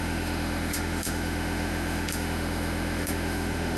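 Self-adjusting wire strippers clicking a few times, sharp and spaced about a second apart, as a wire is stripped, over a steady low hum.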